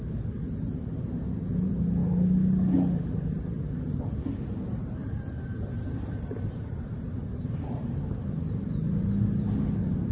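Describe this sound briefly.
Insects keeping up a steady high-pitched drone.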